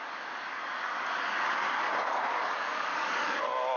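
Cars driving past close by on the road, the tyre and road noise swelling to a peak about two seconds in, then fading away.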